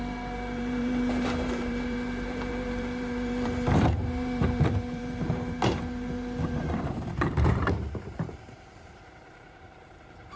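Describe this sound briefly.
Isuzu rear-loader garbage truck's hydraulics whining steadily as a cart is lifted and dumped into the hopper, with several loud bangs of the cart and falling trash.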